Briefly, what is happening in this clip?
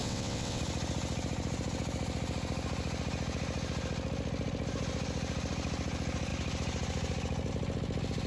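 Large table-mounted circular saw ripping a teak log lengthwise. The machine hums steadily underneath, and the hiss of the blade cutting the wood swells and fades several times as the log is fed through.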